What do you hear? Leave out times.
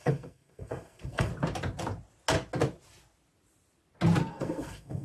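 Denim fabric pieces being handled, laid and smoothed over the hooped fabric on an embroidery machine: a run of short rustles and light knocks.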